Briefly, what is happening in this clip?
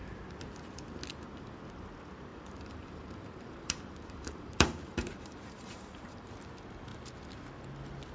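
Plastic pieces of a Meilong 4x4 M magnetic speedcube clicking as they are slid into place around the cube's core.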